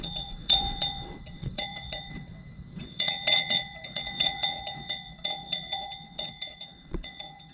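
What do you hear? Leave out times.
Swiss cow bell on a grazing cow clanking irregularly, a ringing metallic tone struck in quick, uneven strokes with a few short lulls.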